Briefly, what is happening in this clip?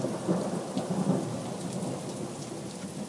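Steady rain falling on a street.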